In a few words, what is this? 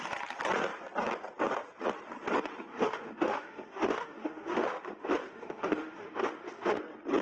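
ice chewing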